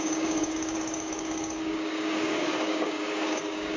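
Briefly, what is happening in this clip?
Electric hand mixer running steadily, its beaters whipping egg whites in a glass bowl.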